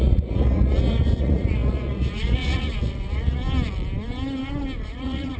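Motor of an F41 Striker RC racing catamaran running out on the water, its pitch rising and falling over and over as it runs, with wind buffeting the microphone.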